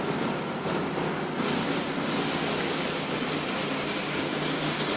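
A steady, loud rushing hiss with a faint low hum underneath, unchanging throughout.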